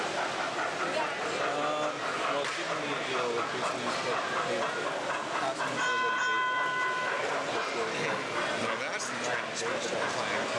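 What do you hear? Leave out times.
Steady crowd chatter throughout, over a model railway running.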